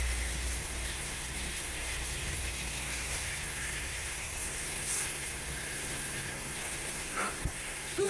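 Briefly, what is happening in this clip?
Battery-powered toy train and toy car running on their plastic tracks.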